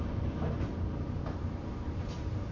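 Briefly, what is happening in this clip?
Scattered metallic clanks and clinks of tools and a steel floor jack being handled, over a steady low hum.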